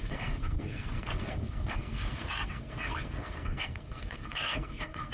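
A 49-day-old German shepherd puppy panting hard in short, uneven breaths as it bites and tugs at a bite sleeve. A low thump of handling noise comes about half a second in.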